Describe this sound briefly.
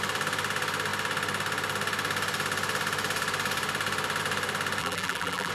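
A 1970 Bolex 18-3 Duo 8 mm film projector running steadily, giving an even mechanical whirring noise.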